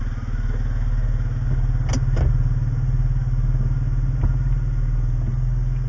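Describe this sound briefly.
Jeep Wrangler engine idling, heard from inside the cab as a steady low hum.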